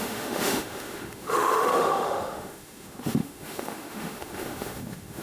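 A man's heavy sigh about one and a half seconds in, followed by a single short knock a little after three seconds.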